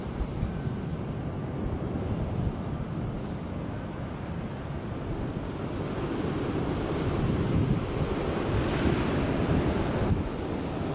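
Storm-force wind gusting, with a steady low rumble of wind buffeting the microphone. A rushing hiss swells in two strong gusts, about two thirds of the way through and again near the end.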